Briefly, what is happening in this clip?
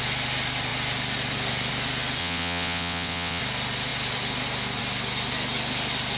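The new gas engine on a LumberMate 2000 portable bandsaw sawmill idles.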